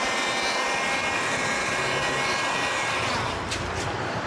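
Electric heat gun running steadily, its fan blowing with a thin motor whine as it warms vinyl headlamp film, then stopping about three seconds in. Two short clicks follow.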